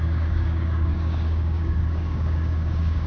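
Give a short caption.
A tour boat's engine running steadily, heard from on board, as a low hum with a few faint steady higher tones over it.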